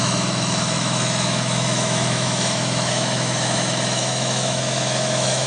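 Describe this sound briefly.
International Harvester farm tractor's diesel engine running hard and steady under full load, dragging a weight-transfer pulling sled.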